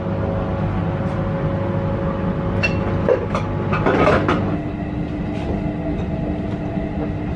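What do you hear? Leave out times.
Glass jars clinking and knocking now and then as they are handled on a kitchen counter: a single clink, a few together, a quick run of clinks.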